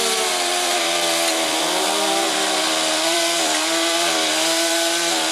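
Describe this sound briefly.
Chainsaw engine idling steadily while a wedge is worked into the saw cuts in a pine trunk to pop out the wood blocks.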